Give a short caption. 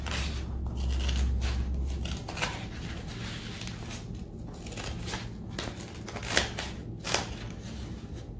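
Scissors snipping through a Redesign decor transfer sheet on its backing paper: a run of short, irregular cuts.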